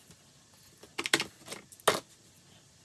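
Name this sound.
dice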